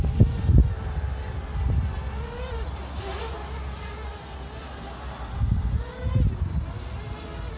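Parrot Bebop 2 quadcopter's propellers whining as it hovers in wind, the pitch wavering up and down as the motors correct. Gusts of wind rumble on the microphone at the start and again about six seconds in.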